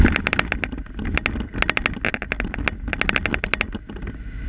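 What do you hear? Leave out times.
Inside a car: engine and tyre rumble as the car moves off from standing traffic and drives along a wet city street.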